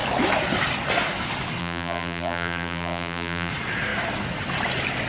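Swimming-pool water splashing and sloshing as a person swims through it, kicking and stroking.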